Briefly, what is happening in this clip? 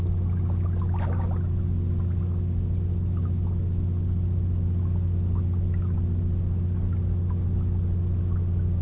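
A steady low hum made of several fixed tones, unchanging throughout.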